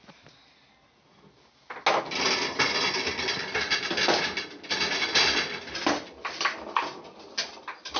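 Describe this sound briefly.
Foosball table in play: rapid clatter and knocking of the spun metal rods, plastic players striking the ball, and the ball banging against the wooden table walls.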